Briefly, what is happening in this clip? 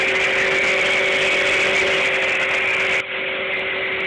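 Angle grinder cutting through the sheet-steel fender lip of a car's wheel arch, its motor whining steadily under load.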